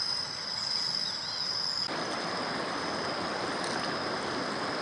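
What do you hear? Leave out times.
Insects keep up a steady high-pitched trill.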